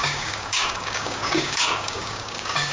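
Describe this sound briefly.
Clanks and rattles of a wheeled steel-panel livestock pen being pushed over pasture: a string of sharp knocks at uneven intervals, about seven in all.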